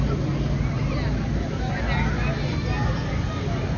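Outdoor crowd chatter, with scattered voices, over a steady low mechanical hum.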